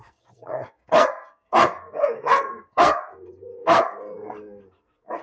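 A dog barking repeatedly at close range, about half a dozen sharp barks. About three and a half seconds in there is one longer drawn-out whining call, then a final bark near the end.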